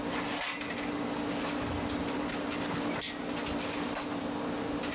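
A few separate sharp metal clicks and knocks from the hand winch and welded frame of a homemade forklift being worked, over a steady low hum.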